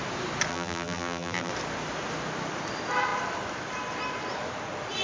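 Steady outdoor city background noise, with distant traffic. A brief pitched tone, like a faraway horn, sounds about three seconds in.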